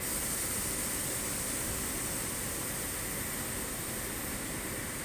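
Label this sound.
locomotive air hiss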